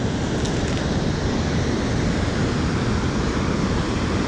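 Steady rushing of river water pouring out through a dam's spillway gates.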